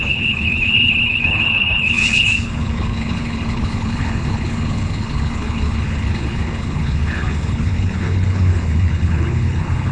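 Scania G440 truck's reversing alarm sounding a loud, fast-pulsing high tone while the rig backs up, cutting off suddenly about two seconds in as it stops. The diesel engine's low running rumble then carries on, swelling slightly about nine seconds in.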